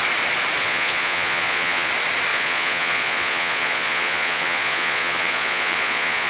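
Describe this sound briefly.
Heavy rain falling steadily: an even, unbroken hiss of a downpour with no letup.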